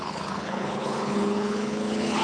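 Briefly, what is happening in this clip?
Race car's engine on track.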